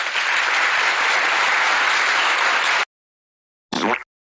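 A group of young hockey players shouting and cheering together in a huddle, a dense noisy cheer that cuts off abruptly after about three seconds. About four seconds in comes a brief separate sound that falls in pitch.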